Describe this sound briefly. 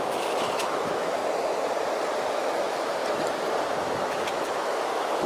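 Steady rushing of river water spilling over a low weir.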